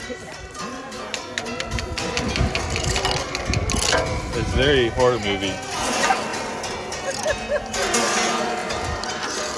Soundscapes > Nature
Harp heart removal 01/11/2025
Harp heart removal from piano , my 50th birthday